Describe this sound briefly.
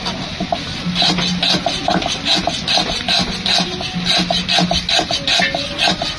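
Cleaver chopping garlic on a thick wooden chopping block.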